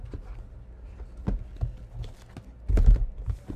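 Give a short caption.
Sealed cardboard hobby boxes of Panini Prizm basketball cards being handled and set down on a table: a handful of dull thumps and knocks.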